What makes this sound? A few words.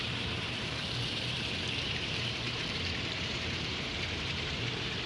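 fountain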